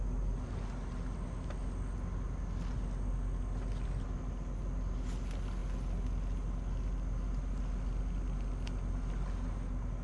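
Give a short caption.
Steady low drone of ship's engines, with a few faint clicks on top.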